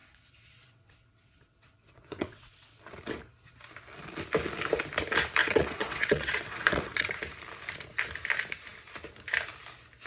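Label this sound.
powder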